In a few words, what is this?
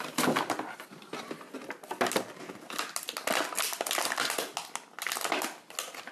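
plastic packaging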